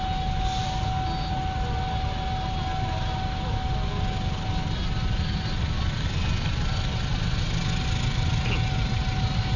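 Diesel-electric locomotive engine running as it hauls a passenger train slowly along the track: a steady low rumble with a thin steady whine over it, and a short hiss about a second in.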